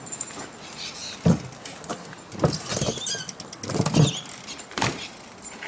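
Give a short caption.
A bike knocking against a ramp.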